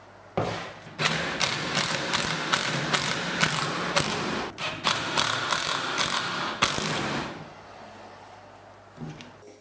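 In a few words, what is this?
impact driver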